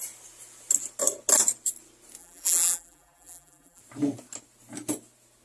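Fabric being handled and laid flat on a sewing machine table: a few short rustles and sharp clicks, the loudest about two and a half seconds in, followed by a few softer knocks. The sewing machine is not running.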